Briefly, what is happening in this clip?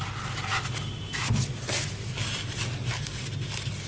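Paper towel wiping over a laptop's circuit board and heatsink in a final clean after the old thermal paste has been removed: faint irregular rubbing and crinkling, with a few small knocks.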